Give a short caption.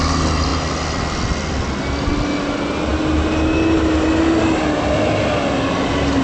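Heavy farm machinery's diesel engine running steadily during the maize silage harvest.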